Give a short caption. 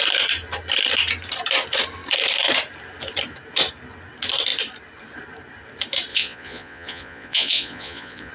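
Piston ring compressor's ratchet clicking as its band is tightened around a piston to squeeze the rings before the piston goes into the bore.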